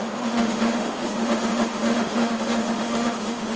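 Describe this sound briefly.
CoreXY 3D printer with a belt-driven Z axis running, its stepper motors whirring over a steady hum.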